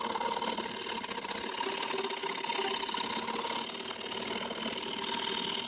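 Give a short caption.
Belt grinder running as an aluminium weld buildup on a brake lever is ground against the belt: a steady hiss with a held tone.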